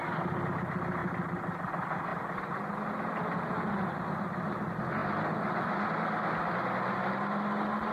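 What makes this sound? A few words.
bus engine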